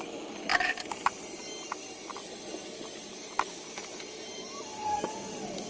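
Handheld gas blowtorch hissing steadily as its flame chars a wooden cupboard top, with a few sharp clicks about half a second in and another about halfway through.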